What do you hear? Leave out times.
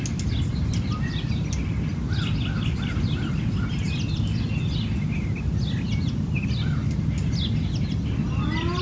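Small birds chirping over a steady low outdoor rumble.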